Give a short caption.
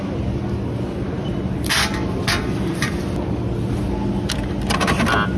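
Onions set down into a stainless steel supermarket scale pan.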